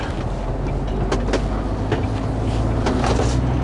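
HGV lorry's diesel engine running and road noise heard from inside the cab while driving, a steady low hum with a few light clicks and rattles.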